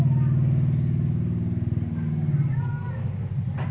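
A small engine running steadily, a low hum that eases off slightly about three seconds in, with faint high chirps above it.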